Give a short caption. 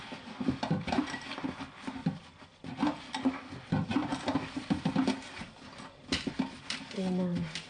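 Soapy sponge scrubbing a metal muffin tin in a stainless steel sink, with the tin knocking and clattering against the sink many times.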